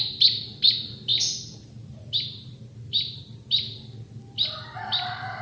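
A fledgling emprit kaji munia begging with short, high chirps, each sliding down in pitch, repeated about twice a second while it is hand-fed; it is hungry.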